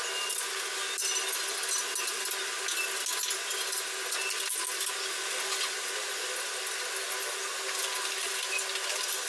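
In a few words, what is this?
metal hardware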